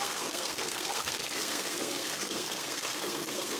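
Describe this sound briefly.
Chicken karaage deep-frying in a pot of hot oil, a steady crackling sizzle.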